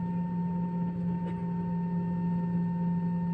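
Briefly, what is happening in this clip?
Jet airliner cabin noise on the ground: the engines running at low power, with a steady deep hum and a constant higher whine that does not change in pitch or level.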